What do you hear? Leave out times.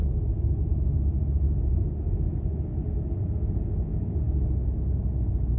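Steady low rumble of a car on the move, heard from inside the cabin, with a few short knocks scattered through it.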